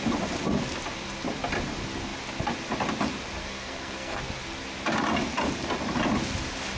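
Bubble wrap and a clear plastic blister tray crinkling and rustling as they are handled, in irregular bursts, with a sharp crackle right at the start and a busier stretch near the end.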